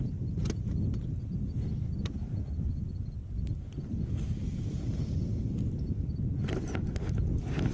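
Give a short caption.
Wind buffeting the microphone in a steady, uneven low rumble, with scattered small clicks and muffled voices.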